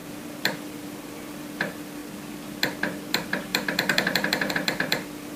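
Stepper motor of a homemade automatic powder dispenser turning its feeder in short clicking steps as it trickles powder onto a beam scale's pan near the target charge. First a few single clicks, then a quick run of about eight clicks a second for nearly two seconds, over a faint steady hum.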